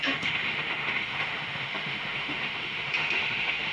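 Pea-stuffed puri sizzling as it deep-fries in hot oil in a kadhai: a steady hiss. Two or three light metal clicks come from the slotted spoon against the pan, about half a second in and again near the end.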